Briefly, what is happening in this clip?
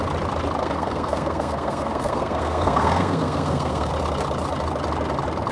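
Old Diamond REO dump truck's diesel engine running, kept going with ether sprayed into the air intake after it ran out of fuel.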